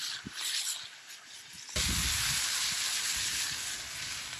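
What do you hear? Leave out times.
Steak and whole garlic cloves sizzling in melted butter in a cast-iron skillet over a wood fire.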